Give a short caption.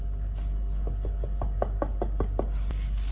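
Crinkling and tearing noises.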